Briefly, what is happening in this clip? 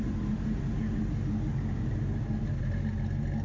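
A 1984 Chevrolet C10's mildly built 350 small-block V8 idling steadily, freshly started after long storage in a shed.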